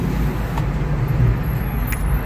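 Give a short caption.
Steady low vehicle hum heard from inside a minivan's cabin, with a few faint clicks.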